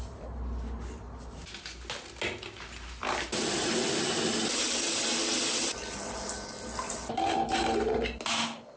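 Shower water spraying steadily onto a dog in a bathtub for a couple of seconds, then cutting off suddenly. Quieter wet handling sounds and a few short, louder sounds follow.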